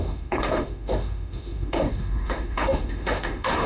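Spatula stirring and scraping grated fresh turmeric as it roasts in ghee in a kadhai: a run of short, irregular scraping strokes against the pan.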